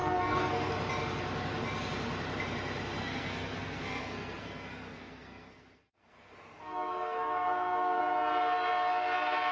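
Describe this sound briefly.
Nathan AirChime J3 three-chime snowplow horn on a passing train, sounding a long held chord.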